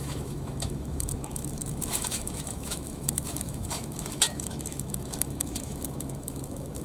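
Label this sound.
twigs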